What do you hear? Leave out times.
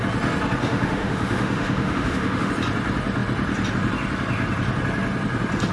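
Steady low mechanical hum in the background.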